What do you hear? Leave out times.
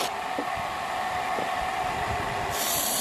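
Wood lathe motor coming up to speed with a steady hum, while a hand-held turning chisel cuts the spinning mahogany blank with a rough hissing scrape. The scrape comes in long stretches broken by short gaps.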